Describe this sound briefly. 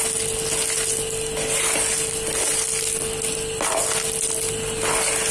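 Hands mixing slivered onions into a thick chickpea-flour batter in a stainless steel bowl: irregular wet squelching and rustling, with occasional sharper clicks, over a faint steady hum.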